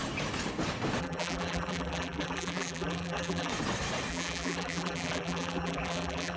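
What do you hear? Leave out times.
Freight train of steel open-top gondola wagons loaded with scrap rolling past. It makes a steady rumble and rattle, with wheels clacking continuously over the rail joints.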